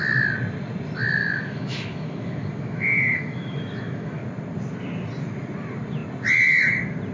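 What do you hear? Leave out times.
Crows cawing.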